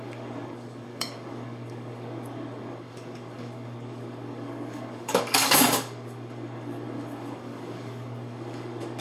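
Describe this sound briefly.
A utensil clinking against a bowl while raw chicken pieces are mixed in it, a few scattered sharp clinks over a steady low hum.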